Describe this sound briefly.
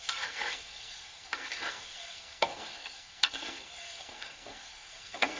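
Ground chili spice paste frying in oil in an aluminium wok, sizzling steadily.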